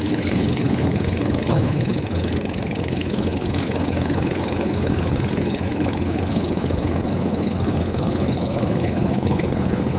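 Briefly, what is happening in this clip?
Passenger riverboat's diesel engine running steadily.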